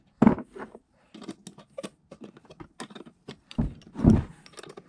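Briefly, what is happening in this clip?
Irregular metallic clicks, clinks and knocks of bolts, nuts and a hand wrench as an electric motor is bolted to its steel mounting plate.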